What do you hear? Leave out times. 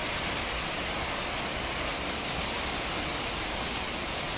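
Floodwater rushing steadily over a concrete weir.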